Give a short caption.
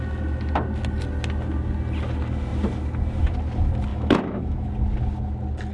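A pickup truck idles with a steady low rumble, with a few light knocks at the truck bed.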